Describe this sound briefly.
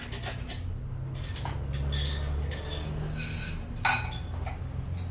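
Pots and dishes clattering and clinking as they are handled.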